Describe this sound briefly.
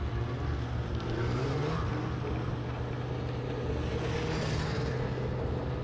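Snowmobile engine running steadily at trail speed.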